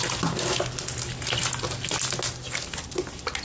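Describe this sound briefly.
Hands squishing and mixing a chunk of red slime into clear slime.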